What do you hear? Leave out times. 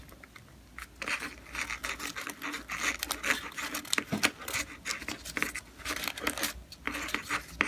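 Folded paper units of a modular origami lotus rustling and crinkling as hands bend and shape the petals, made up of many small, crisp, irregular clicks and scrapes.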